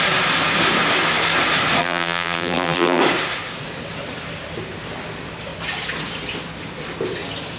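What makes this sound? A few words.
hiss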